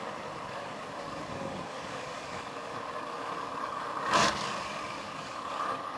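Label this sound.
truck engine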